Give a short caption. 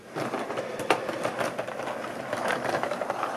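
Model railway diesel locomotives rolling along model track, their wheels clattering and clicking over the rail joints in several bursts.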